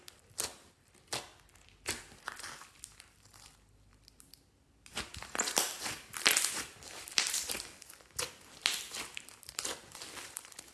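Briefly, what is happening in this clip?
Hands kneading, stretching and squeezing slime studded with small beads: wet squishing with dense sharp clicks and crackles, coming in bursts with quieter pauses between.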